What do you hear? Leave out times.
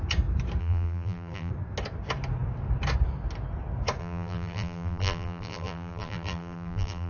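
Small ratchet wrench clicking, with light metal clinks, in irregular bursts as it backs out the square-drive oil drain plug of a Briggs & Stratton EX1900 mower engine. A low steady rumble runs underneath.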